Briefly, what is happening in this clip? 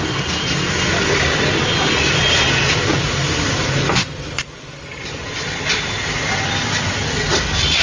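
Steady low background noise, with a few sharp clicks and knocks from the vacuum cleaner's screws and plastic covers being handled during reassembly.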